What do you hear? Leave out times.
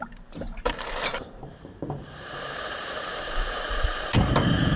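Fire Maple camping gas stove being lit: a few small handling clicks.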